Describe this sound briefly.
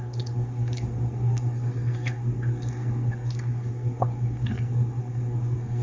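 A person chewing and biting pizza.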